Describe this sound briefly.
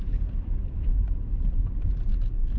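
Toyota 4Runner driving along a gravel forest road: a steady low rumble of tyres and running gear, with scattered small clicks and knocks throughout.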